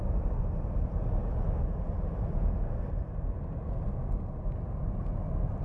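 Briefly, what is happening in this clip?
Jet airliner engine noise: the roar of a climbing jet.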